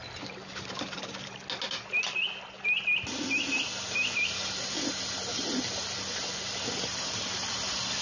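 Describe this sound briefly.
A brush scrubs a greasy metal mesh range hood filter in a sink of hot soapy water, in scattered scratchy strokes, while a bird chirps in short runs several times.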